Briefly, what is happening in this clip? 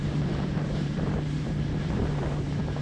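Small fishing boat's engine running at a steady pitch under heavy wind noise on the microphone, with the rush of rough sea around the hull.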